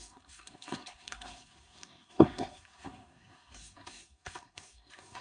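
Eating noises close to the microphone: chewing, with small clicks and rustles of food being handled, and one sudden louder thump about two seconds in.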